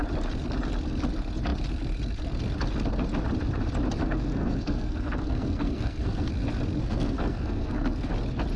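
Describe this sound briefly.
Mountain bike riding down a rough trail: tyres rolling over rock and gravel and the bike rattling with frequent clicks and knocks, over a steady rumble of wind on the microphone.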